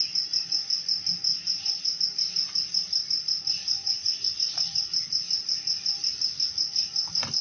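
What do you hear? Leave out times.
Insect chirping.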